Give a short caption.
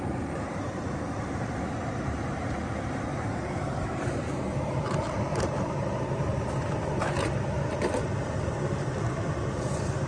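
Steady rushing of a small creek waterfall spilling over a low dam.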